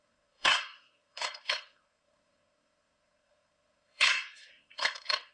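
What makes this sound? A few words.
airsoft shotgun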